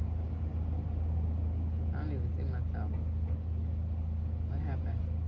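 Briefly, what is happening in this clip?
A steady low mechanical hum.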